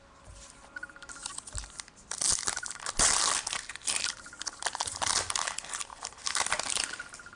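A foil trading-card pack wrapper torn open and crinkled by hand, in several irregular bursts, the loudest about three seconds in.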